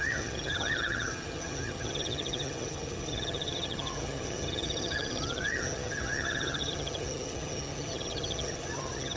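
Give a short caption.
Night chorus of insects and frogs at a waterhole.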